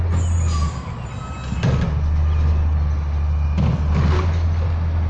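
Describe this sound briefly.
Garbage truck's diesel engine running steadily down the street as a low hum.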